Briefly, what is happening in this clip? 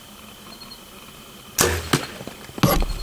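Compound bow shot.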